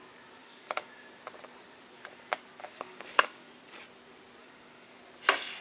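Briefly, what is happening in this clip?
Light handling noise of fingers on fresh homemade paneer and a plastic plate: scattered small clicks and taps as a cut wedge is pulled off the block.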